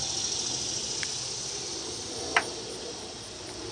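Steady background ambience with a faint high hum, broken by two small clicks: a light one about a second in and a sharper one about two and a half seconds in.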